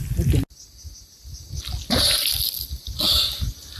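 A man laughing, cut off abruptly under a second in; after a brief silence, two soft splashes of river water from a swimmer.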